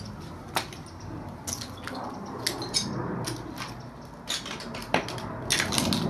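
Footsteps crunching on broken glass and debris: an uneven run of sharp crunches and cracks, the loudest about five seconds in.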